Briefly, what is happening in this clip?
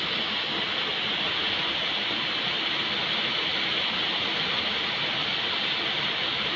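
Waterfall pouring over a rock ledge into a pool: a steady rush and splash of falling water.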